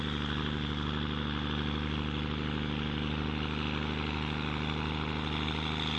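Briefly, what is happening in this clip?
Scania 114G 340's 11-litre six-cylinder diesel pulling a weight sledge at full load, its pitch sinking slowly as the sledge's drag builds.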